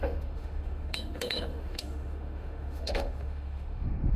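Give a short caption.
Steel rigging hardware, a shackle and hooks, clinking and clanking as it is handled, over a steady low rumble.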